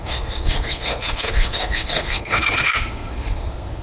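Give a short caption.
Hand pruning saw cutting through thin wooden poles and logs with quick back-and-forth rasping strokes, in several bouts separated by short pauses.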